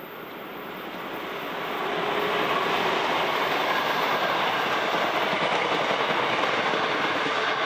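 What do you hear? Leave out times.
V/Line N class diesel locomotive, with an EMD 645 engine, leading a train of passenger carriages past.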